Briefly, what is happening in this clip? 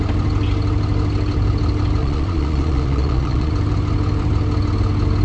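A tractor's diesel engine idling steadily close by, with scrap metal clanking and crashing as a grab digs into and lifts it out of a steel trailer: a few knocks early on.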